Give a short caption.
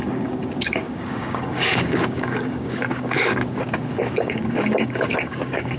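Close-miked eating sounds: wet, soft chewing and biting of chili cheese fries and burger, with small clicks and smacks.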